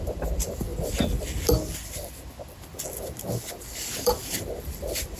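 Two sharp clicks of knitting needles, about two and a half seconds apart, over faint rubbing and rustling of yarn as stitches are worked.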